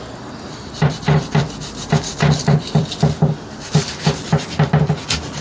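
Knife cutting along the back of a golden trevally on a cutting board: a run of short rasping strokes, about three a second, starting a little over half a second in.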